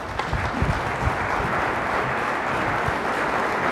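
Large audience applauding. The clapping builds quickly at the start and then holds steady.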